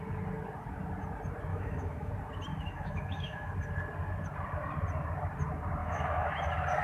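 Small birds chirping in short high notes, repeating every second or so, over a steady low rumble. A wash of noise swells near the end.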